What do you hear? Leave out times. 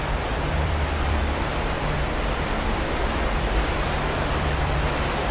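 A tall waterfall plunging down a cliff face: a steady rushing of falling water with a deep low rumble, slowly growing louder.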